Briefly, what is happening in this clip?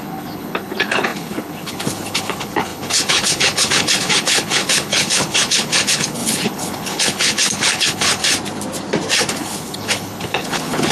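Metal hand plane shaving a softwood board held in a bench vise, in quick repeated strokes that come in runs with short pauses between.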